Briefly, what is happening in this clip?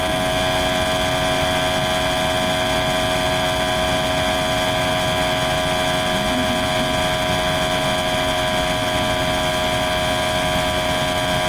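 Steady electrical hum made of several constant tones over a low background noise.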